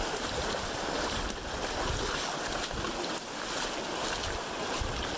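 Shallow river water rushing and splashing as hikers wade through it: a steady rushing noise with irregular low rumbles.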